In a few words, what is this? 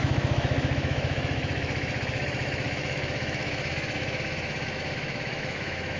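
vehicle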